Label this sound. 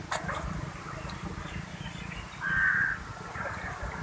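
crow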